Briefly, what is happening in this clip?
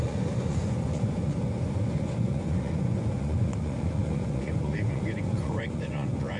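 Steady low road and engine noise of a Jeep driving along a paved road, heard from inside the cabin.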